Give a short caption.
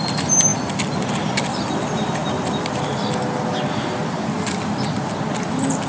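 Jersey Giant chickens clucking quietly as they forage.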